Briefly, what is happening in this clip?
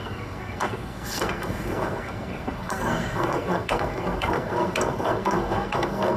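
Small table vise being worked by hand with its sliding metal handle bar.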